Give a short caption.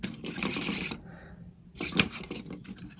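Handling noise: a soft rustle.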